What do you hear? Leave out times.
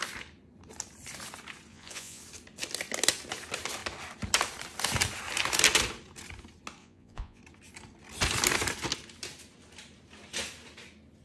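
Hands handling an iPad's cardboard and paper packaging: scattered light knocks as the box parts are set down.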